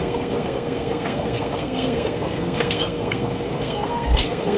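Pot of pork nilaga broth boiling steadily: an even bubbling with a few small pops. A faint steady hum runs underneath.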